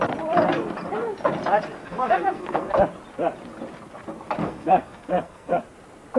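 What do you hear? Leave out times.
Indistinct voices talking.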